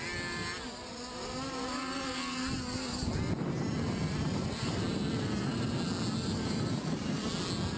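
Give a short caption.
Several 1/5-scale petrol RC cars (HPI Baja, Losi 5ive type) with small two-stroke engines buzzing and revving up and down as they race, their pitches overlapping.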